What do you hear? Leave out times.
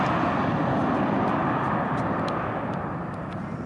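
Airbus A319 airliner's twin jet engines at takeoff power on the takeoff roll.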